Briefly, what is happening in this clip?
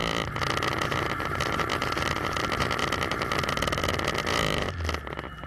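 Motorcycle riding along a road: the engine runs steadily under loud wind and road noise, its note shifting with speed.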